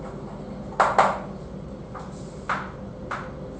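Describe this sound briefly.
Chalk writing on a blackboard.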